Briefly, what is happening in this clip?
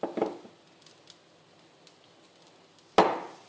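Stainless steel cookware of a couscoussier handled.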